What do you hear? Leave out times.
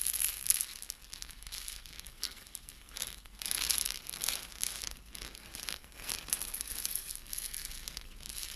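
Fingers scratching and tapping on egg-shaped objects held close to a binaural microphone's ears.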